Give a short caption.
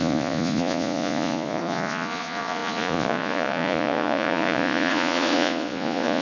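Osella PA9/90 sports-prototype race car engine revving hard.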